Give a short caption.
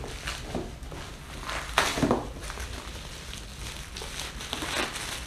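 Plastic wrap and bubble wrap crinkling and rustling in irregular bursts as a taped parcel is torn open by hand.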